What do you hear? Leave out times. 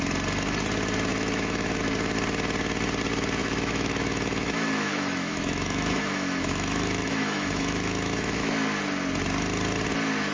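McCulloch Pro Mac 605 58cc two-stroke chainsaw engine running.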